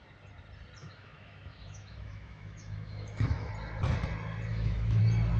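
Two sharp thuds of a rubber play ball hitting the ground, about two-thirds of a second apart, over faint bird chirps, with a low rumble building toward the end.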